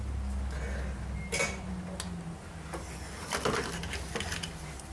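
Metallic clicks and clinks of hand tools working on the engine's front end: one sharp click a little over a second in and a quick run of clicks about three and a half seconds in, over a steady low hum.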